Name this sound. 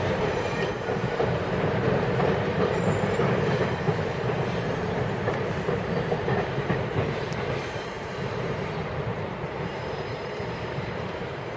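train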